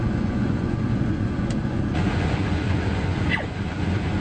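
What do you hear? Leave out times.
Steady drone of a Case IH combine heard from inside its cab while it harvests soybeans through a MacDon draper head. The engine and threshing machinery hum evenly, with a few sharp ticks scattered through.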